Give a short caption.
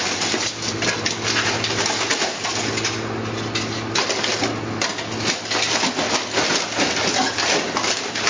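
Refuse truck's rear compactor crushing a washing machine: continuous crackling and creaking of metal and plastic giving way.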